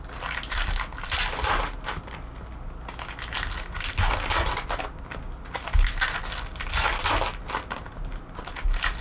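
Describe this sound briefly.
Foil wrappers of 2018 Topps Finest baseball card packs being torn open and crinkled by hand: an irregular string of short tearing and rustling sounds.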